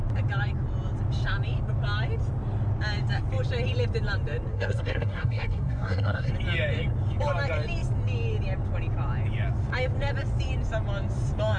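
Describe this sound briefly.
Conversation and laughter inside the cabin of a Mercedes-AMG GT S on the move, over the steady low drone of its engine and tyres at cruising speed.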